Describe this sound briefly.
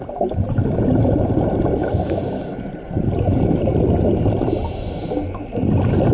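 Scuba breathing through a regulator, heard underwater: a short hiss on each inhale.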